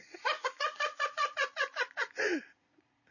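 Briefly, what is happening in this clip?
A man laughing in a rapid, high-pitched giggle.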